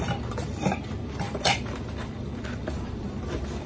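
Metal camping cook pot handled out of its fabric bag: its wire bail handle and lid clink sharply once, with a smaller clink just before, amid faint rustling of the bag.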